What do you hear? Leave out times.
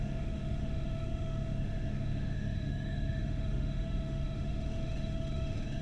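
Turbine helicopter running on the ground with its rotor turning, heard from inside the cabin: a steady turbine whine over a low rumble.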